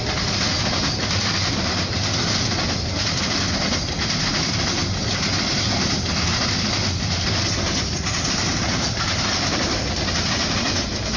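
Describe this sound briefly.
Norfolk Southern freight train passing close by.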